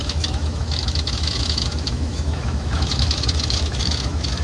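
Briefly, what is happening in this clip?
Cowans Sheldon railway breakdown crane and a coupled wagon moving slowly along the track: a steady low rumble.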